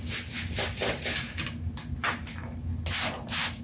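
Trigger spray bottle of soapy water misting onto the glass and tint film: faint short hisses at first, then three louder quick sprays about half a second apart near the end.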